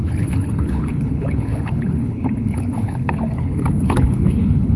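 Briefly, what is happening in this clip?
Water sloshing and splashing in a plastic paddling pool as a dog paws and pushes its muzzle into it.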